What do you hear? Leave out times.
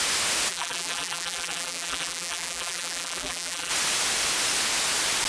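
Steady FM radio hiss from an Airspy software-defined radio receiver demodulating an empty frequency with no station, broken by about three faint clicks.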